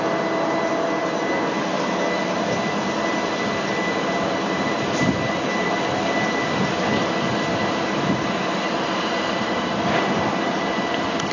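Electric multiple-unit train at the platform, giving a steady hum with a thin, high, steady whine over it.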